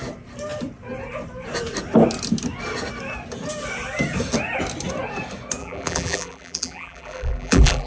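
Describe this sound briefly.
Many faint, high squeaks of newborn golden retriever puppies, over small clicks and scrapes of a metal pick prying rollers out of an Epson R2400 printer.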